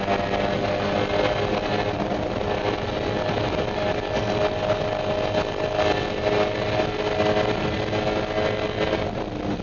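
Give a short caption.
Spec Miata race car's four-cylinder engine running hard, heard from inside the cockpit.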